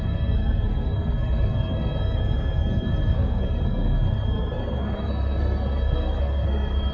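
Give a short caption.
Helicopter rotor and engine running hard during takeoff and low flight: a steady, loud rumble with several steady high whining tones over it.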